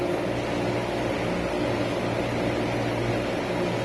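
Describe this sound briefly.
Electric fan running with a steady hum.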